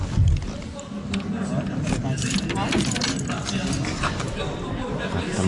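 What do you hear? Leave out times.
A bunch of keys jangling.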